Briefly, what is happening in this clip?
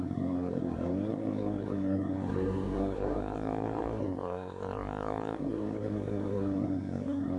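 2017 Husqvarna 701 Supermoto's single-cylinder engine ridden hard through the gears.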